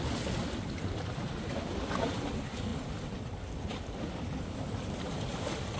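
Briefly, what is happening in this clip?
Wind buffeting the microphone over a steady wash of water, with a few brief louder swells.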